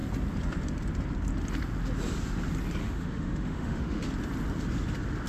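Strong wind on the microphone and against the ice-fishing tent: a steady low rumble, with a few faint clicks.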